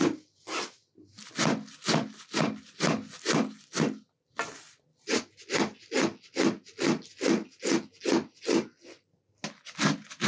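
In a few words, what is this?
knife chopping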